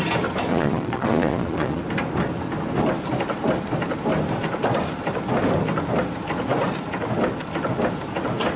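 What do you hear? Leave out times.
Forge-shop din: heavy forging machinery rumbling under a dense, irregular clatter of metal knocks while red-hot steel blanks are worked, with no steady beat.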